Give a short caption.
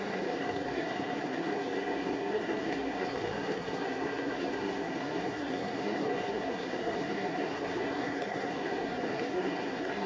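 Daiwa DM-3H 5-shaku engine lathe running at steady speed, turning a metal bar in a test cut: an even mechanical whir from the headstock with several held tones.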